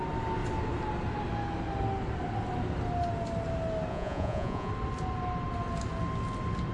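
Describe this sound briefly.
Keihan electric commuter train braking into a station, heard from the cab.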